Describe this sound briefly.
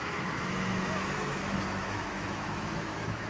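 Street traffic: a city bus's engine passes close below.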